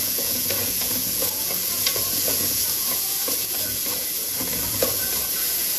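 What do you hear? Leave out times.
Chopped onion, garlic and peppers sizzling in olive oil in a large aluminium pot, with a steady hiss. A stirring utensil scrapes and clinks irregularly against the pot as they are stirred.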